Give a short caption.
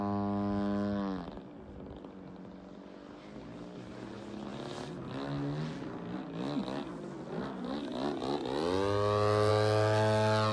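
RC model airplane's motor and propeller running overhead.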